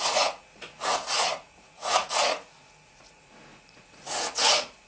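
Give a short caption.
Kitchen knife dicing a tomato on a bamboo cutting board.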